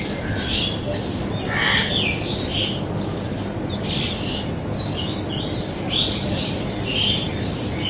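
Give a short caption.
A busy chorus of many small birds chirping and twittering, short calls overlapping one another, over a steady background hiss.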